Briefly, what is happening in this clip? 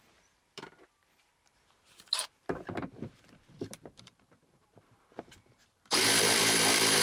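Cordless power tool with a socket running a seat-belt anchor bolt out.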